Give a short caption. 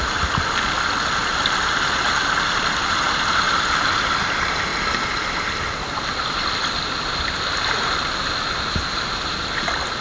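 Rubber wellington boots wading through shallow running water, with water sloshing steadily around them. An occasional sharper splash stands out.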